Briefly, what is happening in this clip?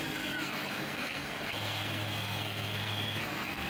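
Stepper motors of a CNC hot-wire foam cutter driving the wire along a letter outline mid-cut. Their high whine rises and falls in pitch as the axes speed up and slow down, and holds steady on straight runs. During those straight runs a low hum comes in as well.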